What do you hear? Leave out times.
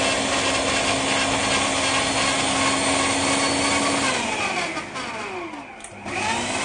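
Food processor motor chopping a falafel mixture of ground chickpeas, running steadily.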